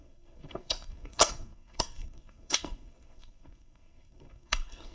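Close-miked chewing of a small sour dill pickle coated in whipped cream: irregular wet crunches and mouth smacks, a few of them sharper and louder.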